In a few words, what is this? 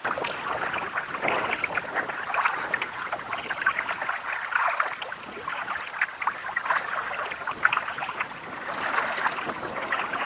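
water splashing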